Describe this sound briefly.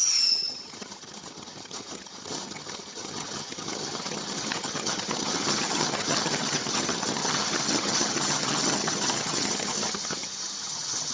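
Killer Bee consumer firework fountain burning.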